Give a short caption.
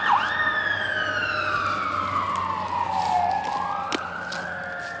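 Fire truck siren that goes from a fast warbling yelp into a slow wail, rising and falling.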